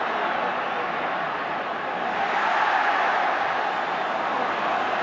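Football stadium crowd: a steady noise of many voices that swells a little about halfway through.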